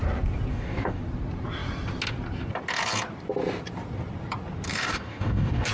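Short metallic clicks and scraping as a ground cable's ring terminal and bolt are worked onto a bare, freshly sanded patch of steel truck frame, with a few brief scratchy strokes.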